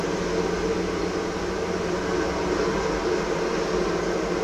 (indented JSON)
{
  "title": "Njegoševa ulica, Maribor, Slovenia - telephone pole box",
  "date": "2012-06-16 13:12:00",
  "description": "resonance inside a cable box mounted on the side of a telephone pole, captured with contact microphones",
  "latitude": "46.57",
  "longitude": "15.63",
  "altitude": "277",
  "timezone": "Europe/Ljubljana"
}